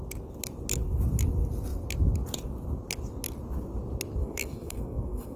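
Balisong (butterfly knife) being flipped: its metal handles and blade clack together in irregular sharp clicks, about three a second.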